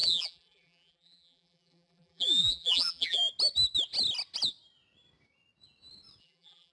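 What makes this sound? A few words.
magpie-robin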